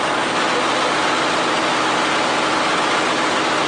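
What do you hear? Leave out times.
Ship's engine-room machinery noise: a steady, dense roar with faint hum tones running through it, unchanging throughout.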